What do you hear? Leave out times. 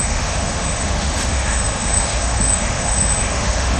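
A radio-controlled model ferry's drive motors running steadily as it cruises, giving a faint continuous hum over a steady low outdoor rumble.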